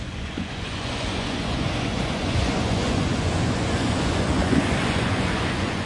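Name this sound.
surf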